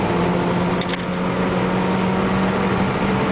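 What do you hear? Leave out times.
Car engine and tyre noise heard from inside the cabin while driving fast on a wet road.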